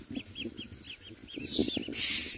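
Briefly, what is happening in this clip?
Common myna nestlings giving harsh, hissy begging calls in short bursts about a dozen times while being fed at the nest, over a steady rustling of twigs and small repeated chirps.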